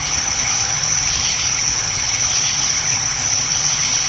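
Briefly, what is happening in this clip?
Steady night chorus of crickets, one high continuous trill that never breaks.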